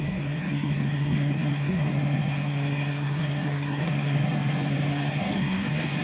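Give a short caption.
Thermo King SB-210 trailer refrigeration unit running steadily, a diesel engine hum with fan noise. It grows louder.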